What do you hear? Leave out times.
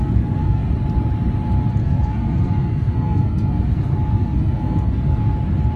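Boeing 787's GEnx turbofans at takeoff thrust, heard from inside the cabin: a loud, steady low rumble with a constant thin whine above it, through lift-off and the initial climb.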